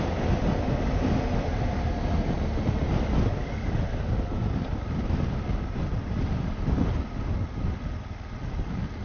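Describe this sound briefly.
Riding noise from a 2016 BMW R1200 GS Adventure under way: the boxer-twin engine and a heavy rush of wind and road rumble.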